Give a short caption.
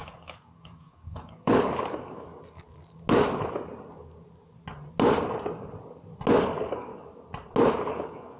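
Fireworks display.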